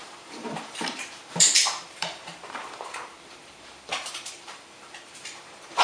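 A few scattered sharp clicks and light taps, the loudest about a second in, with soft rustling between.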